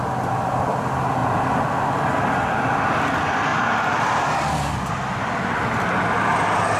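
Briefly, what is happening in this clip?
Diesel freight train crossing a steel truss bridge, its locomotive engines a steady low hum, mixed with road traffic passing on the highway bridge close by.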